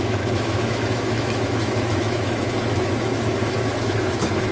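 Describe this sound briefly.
Sauce simmering and bubbling in a wok around stuffed bitter melon rings, over a steady low hum.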